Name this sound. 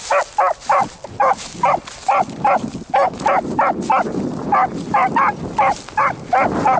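beagle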